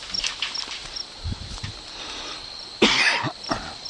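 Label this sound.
cricket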